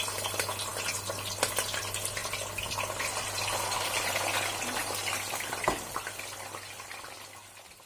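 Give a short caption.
Fish frying in hot oil: a steady sizzle with many small crackles and pops.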